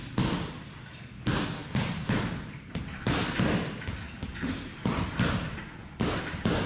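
Boxing gloves punching a double-end bag in quick combinations: a run of sharp smacks, about two a second, with short pauses between the flurries.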